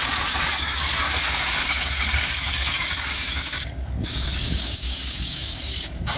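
Loud, steady hiss of a high-pressure jet, cut off briefly twice, about three and a half seconds in and about six seconds in, as the trigger is let go.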